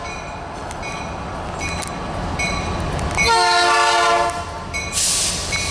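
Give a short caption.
GMTX EMD GP38-2 diesel locomotives approaching with a hopper train, engines rumbling steadily. The lead unit sounds its air horn for a grade crossing: two long blasts and a short one.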